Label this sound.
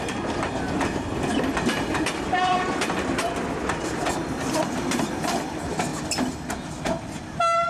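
train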